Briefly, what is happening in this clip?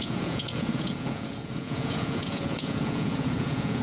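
Arc welding machine switched on, its cooling blower running with a steady low drone.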